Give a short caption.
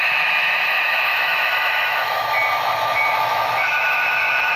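Tsunami sound decoders in HO scale Norfolk Southern diesel locomotives (a Walthers GP60 and an Atlas B40-8) playing diesel engine sound through their small speakers.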